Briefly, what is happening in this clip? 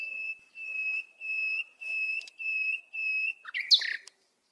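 Songbird singing clear whistled notes. First comes an evenly spaced run of about eight steady notes.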